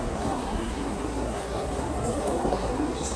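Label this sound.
bird flock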